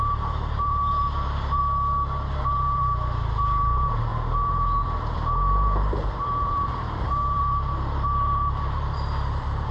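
Truck backup alarm beeping at one pitch about once a second, stopping near the end, over the WhiteGMC WG roll-off truck's diesel engine running, whose note shifts about five and a half to six and a half seconds in.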